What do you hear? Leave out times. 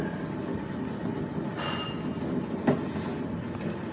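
Gas stove burner running with a steady rumble under a stainless steel pot of thick corn soup.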